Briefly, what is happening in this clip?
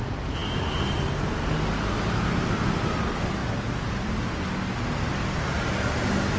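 Busy city street traffic.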